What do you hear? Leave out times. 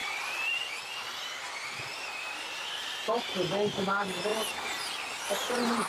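High-pitched whine of electric 1/8-scale RC GT cars' brushless motors racing on the track, the pitch rising and falling as they accelerate and brake, several cars overlapping.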